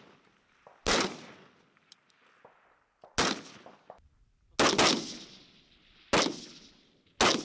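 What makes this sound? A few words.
gunshot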